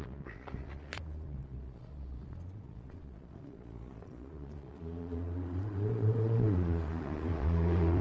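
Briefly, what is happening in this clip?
A car engine running close by.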